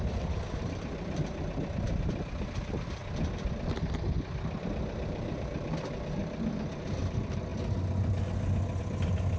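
A boat's engine running steadily while under way: a low, even hum with rumbling noise over it.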